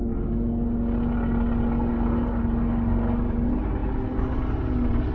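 Heavy equipment running steadily, heard from inside an excavator cab beside a working wood chipper: a constant engine drone with a held hum.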